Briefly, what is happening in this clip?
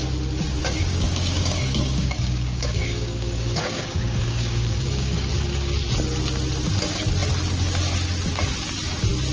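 Fried rice sizzling in a wok while a metal spatula stirs and scrapes it, with frequent sharp clicks of the spatula against the pan.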